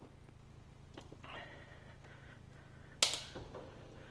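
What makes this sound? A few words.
click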